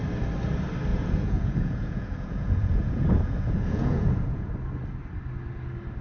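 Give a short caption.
Bobcat compact track loader's diesel engine running.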